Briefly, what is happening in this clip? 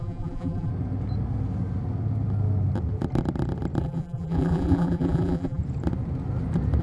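Detroit Diesel Series 60 engine of a 2002 MCI D4500 coach, heard from on board the moving bus.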